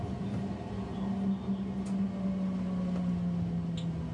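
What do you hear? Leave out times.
Tram running on its track, heard from the driver's cab: a steady rumble with an electric motor whine that slowly falls in pitch, and a few sharp clicks.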